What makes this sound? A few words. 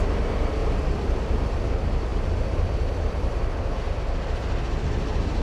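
truck engine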